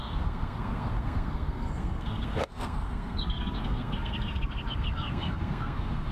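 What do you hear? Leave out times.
Wind buffeting the microphone in a steady low rumble.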